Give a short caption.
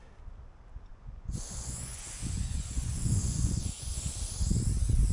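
Aerosol spray paint can being sprayed: a few short spurts.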